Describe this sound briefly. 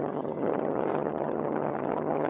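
Steady wind noise on the microphone: a loud, even rush, with a few faint short clicks.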